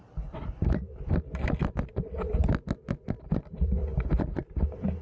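Hands handling and tapping a bike-mounted 360 camera close to its microphone: a quick, irregular run of clicks and knocks with low rumbles of handling noise.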